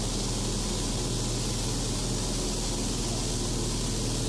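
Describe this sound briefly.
Light aircraft's piston engine and propeller droning steadily, heard from inside the cockpit, under a strong steady hiss of air rushing past the airframe.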